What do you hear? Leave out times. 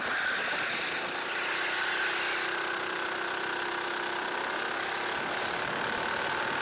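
Go-kart engine running at race speed, heard from the driver's seat of the kart. The engine note drops and picks up again several times as the throttle changes through the corners.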